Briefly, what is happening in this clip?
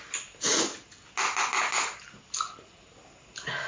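Sharp breaths, sniffs and hissing exhales of a person reacting to very spicy food.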